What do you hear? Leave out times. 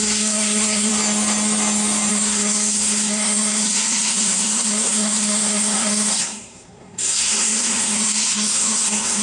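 Small handheld power sanding tool running in spells with a steady high motor hum, sanding the wood around the handle opening of a carved wooden cup.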